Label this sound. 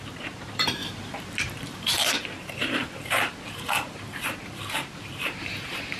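cracker crunching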